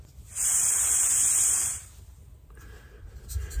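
A short hiss of escaping gas, about a second and a half long, starting and stopping abruptly, as the Pathfinder titanium canister stove is threaded onto a gas canister's valve.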